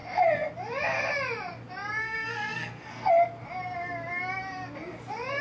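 A baby crying in a run of about five wailing cries, each a second or so long, rising and falling in pitch.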